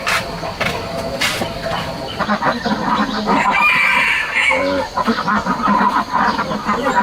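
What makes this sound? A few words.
chicken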